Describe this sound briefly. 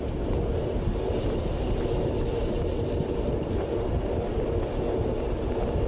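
Steady wind and tyre rumble from a road bike riding at about 30 km/h, heard through an action camera's microphone.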